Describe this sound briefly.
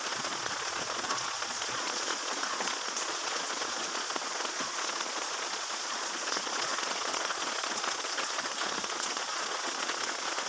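Steady rain falling, a dense even hiss with many small drop ticks.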